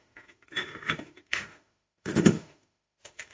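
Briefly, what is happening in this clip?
Eggs being cracked on a glass bowl: a scatter of short taps, knocks and cracks of eggshell against glass.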